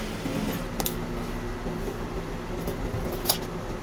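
A steady low hum of room equipment, broken by two short clicks: a faint one about a second in and a sharper one near the end, as a tape measure and a wooden ruler are handled and laid down on the fabric-covered cutting table.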